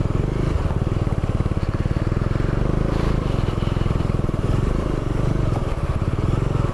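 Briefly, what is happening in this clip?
Motorcycle engine running steadily under load as the bike climbs a rough, stony dirt track, heard from on the bike itself.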